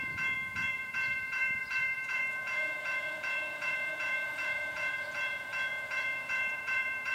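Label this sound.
crossing bell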